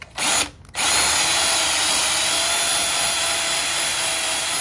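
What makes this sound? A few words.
power tool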